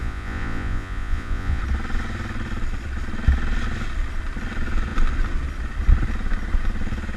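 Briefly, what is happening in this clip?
Trail bike engine running as the bike rides along, with wind buffeting the microphone.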